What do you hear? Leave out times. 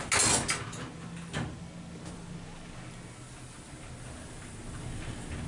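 Westinghouse overhead traction elevator car travelling upward.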